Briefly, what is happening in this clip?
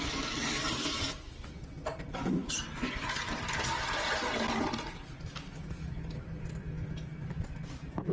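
Toilet flushing.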